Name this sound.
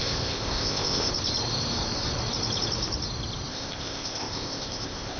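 insects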